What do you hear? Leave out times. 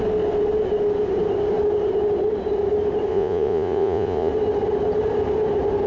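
A BART rapid-transit train running at speed, heard from inside the passenger car.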